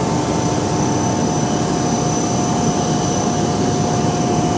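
Drilling rig machinery running: a steady, noisy drone with a couple of constant whining tones over it, unchanging throughout.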